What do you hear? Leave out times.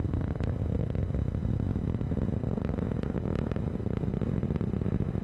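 Atlas V rocket in powered ascent.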